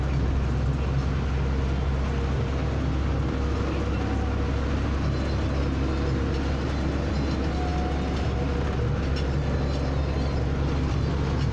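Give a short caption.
Steady low drone and road rumble of a bus engine, heard from inside the passenger cabin while the bus is moving.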